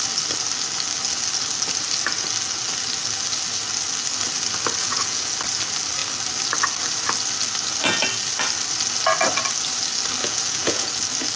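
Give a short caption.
Chicken tenderloins sizzling in olive oil in a skillet.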